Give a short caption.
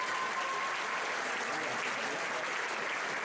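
Theatre audience applauding steadily, a dense even clapping, with a few brief calls rising above it.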